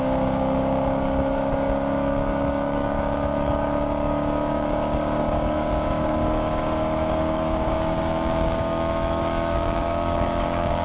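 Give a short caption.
Maserati Quattroporte Sport GTS's 4.7-litre V8 and exhaust pulling hard at high speed, its pitch climbing slowly.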